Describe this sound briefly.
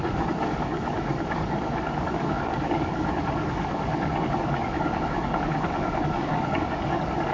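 Small gamma-type Stirling engine running steadily, a continuous even mechanical sound with no change in speed.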